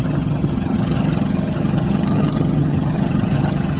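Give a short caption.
Small motorcycle engine running steadily while riding along a dirt track, easing off briefly a couple of times.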